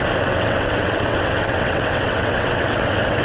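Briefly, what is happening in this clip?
Monarch gyroplane's engine and propeller running steadily in low-level flight. The tone and loudness shift abruptly a few times.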